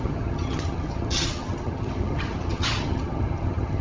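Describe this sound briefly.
Steady low rumble with scattered sharp knocks and taps, about half a dozen, as foam board insulation panels are handled and set against a concrete basement wall.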